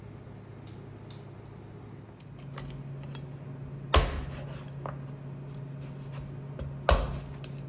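A knife striking down hard on a cutting board twice, about three seconds apart, while a whole chicken is butchered, with a few small clicks of knife and board in between. A steady low hum sits under it from about two and a half seconds in.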